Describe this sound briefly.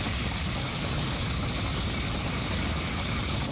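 Inline copper tube cutting machine running.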